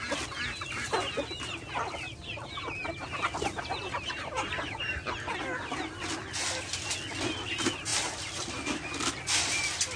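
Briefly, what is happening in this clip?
A flock of backyard chickens clucking, with many short, high peeping calls from young birds scattered throughout and occasional sharp clicks.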